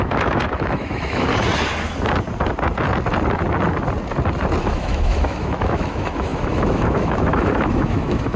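Wind rushing and buffeting over the microphone from a moving car, over the low rumble of the car and its tyres on the road. It swells and eases unevenly.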